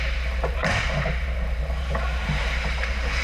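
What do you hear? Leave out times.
Ice hockey play on an indoor rink: skates scraping and carving the ice, with several sharp cracks of sticks and pucks striking, over a steady low hum.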